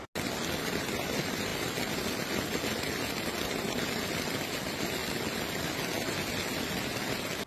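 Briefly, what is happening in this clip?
Floodwater rushing past as a steady noise.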